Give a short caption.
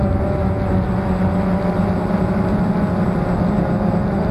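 Phantom quadcopter's electric motors and propellers heard close up from the camera it carries: a steady hum whose pitch wavers up and down with the throttle as it flies.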